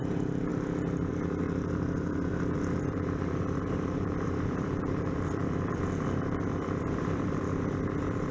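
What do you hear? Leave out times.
Yamaha Fazer 250's single-cylinder engine running at a steady cruising speed on the road, with wind noise over it; the engine note holds constant with no change in speed.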